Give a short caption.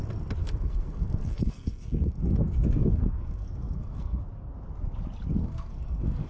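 Spinning reel cranking and clicking while a largemouth bass is fought on a bent rod, over uneven wind rumble on the microphone.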